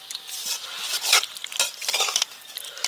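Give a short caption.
Steel serving spoon scraping and clinking against a stainless steel bowl as curry is ladled out, with a few sharp clinks.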